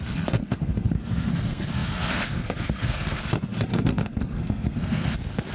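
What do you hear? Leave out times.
Aerial firework shells bursting in quick succession.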